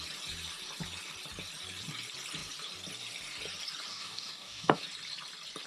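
Snails in their shells and fried onion sizzling in olive oil in a frying pan, a steady hiss. A sharp click comes about four and a half seconds in and another near the end.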